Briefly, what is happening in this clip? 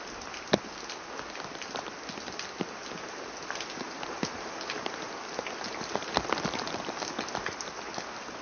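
Heavy rain, a downpour, falling steadily on the trees and garden.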